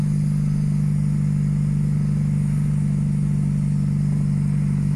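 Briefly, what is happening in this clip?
Chevrolet Kadett cruising at a steady speed, its straight-piped exhaust (just a bare pipe, no muffler) droning at an even pitch, heard from inside the cabin.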